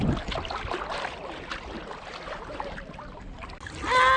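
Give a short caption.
Shallow seawater lapping and splashing softly around an inflatable swim ring pushed through the shallows.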